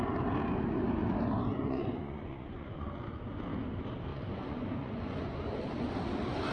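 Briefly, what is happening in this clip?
Jet noise from an F-22 Raptor's twin Pratt & Whitney F119 turbofans as the fighter flies past and maneuvers overhead.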